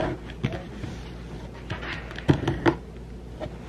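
Hands handling a cardboard shipping box: a short rustle and brush against the cardboard at the start, then a few light knocks and taps as the box is shifted.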